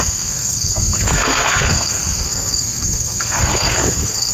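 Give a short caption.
Small waves lapping at the water's edge.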